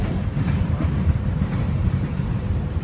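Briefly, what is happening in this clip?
Freight cars of a slow mixed freight train rolling past: a steady low rumble of steel wheels on the rails, with faint clicks scattered through it.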